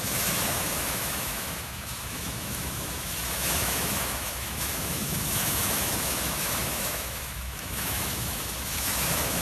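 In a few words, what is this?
lake waves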